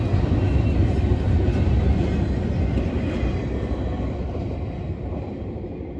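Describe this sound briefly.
Double-stack intermodal freight train rolling past.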